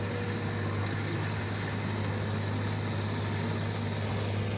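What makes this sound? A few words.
tractor engine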